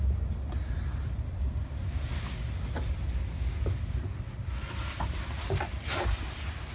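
Handling noise from a hand-held camera carried down into a sailboat's cabin: a steady low rumble, with a few short knocks and rustles in the second half.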